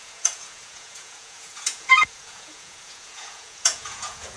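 Tomato and green-chilli masala sizzling softly in a cooking pot, with a few sharp clicks and one ringing metal clink about two seconds in.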